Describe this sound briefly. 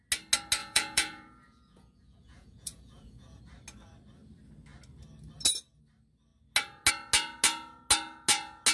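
Steel adjustable wrench clinking against a nut and the metal of a truck's drum-brake assembly, each strike ringing. A few scattered clinks come first.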